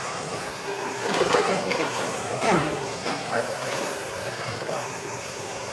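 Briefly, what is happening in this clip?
Several electric 1:10 RC street-racing cars lapping a hall track together, their motors whining up and down in pitch as they accelerate and brake, over a steady wash of tyre noise.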